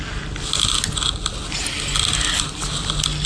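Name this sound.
fishing reel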